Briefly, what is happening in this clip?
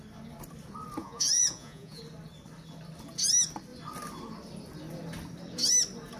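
Caged brown-throated sunbird (kolibri sogon) calling to others of its kind.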